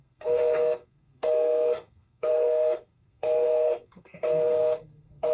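Phone speaker playing a two-tone beep that repeats about once a second, six beeps with short gaps. The cadence matches a busy signal.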